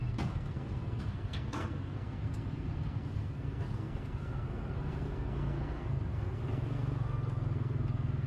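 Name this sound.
traffic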